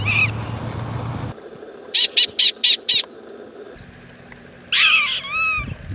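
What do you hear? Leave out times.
Prairie dogs calling: short, sharp chirps, each dropping in pitch, given singly and in quick pairs and bursts.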